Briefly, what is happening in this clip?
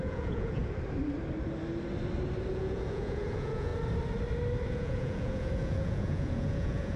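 Electric go-kart motor whining steadily, its pitch sliding up and down as the kart speeds up and slows through the corners, over a constant low rumble of the kart on the concrete track.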